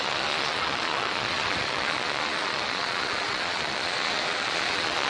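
Ocean surf rushing steadily, an even, unbroken wash of breaking waves.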